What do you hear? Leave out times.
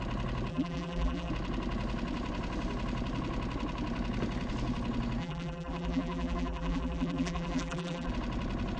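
Boat engine idling steadily, with a few light clicks and taps from hook and line being handled.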